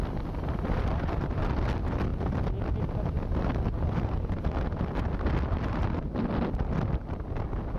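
Wind buffeting the microphone of a camera on a moving motorcycle, a loud steady rumble with the bike's engine and road noise beneath.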